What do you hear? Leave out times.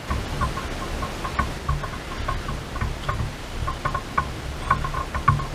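Handling noise of a camera picked up and carried on foot.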